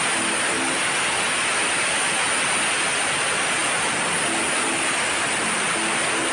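Aluminium stovetop pressure cooker whistling: a loud, steady hiss of steam forced out past the weight valve, the sign that the cooker is at full pressure. It is one of the whistles counted to time the cooking. The hiss cuts off suddenly at the very end.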